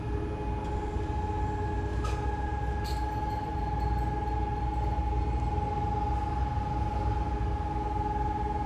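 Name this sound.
street traffic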